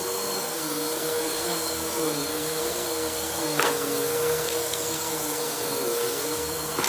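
Bissell bagless upright vacuum cleaner running steadily on a rug, its motor tone steady with a lower tone that wavers as it is pushed back and forth. A sharp click about four seconds in and crackling near the end as debris is sucked up.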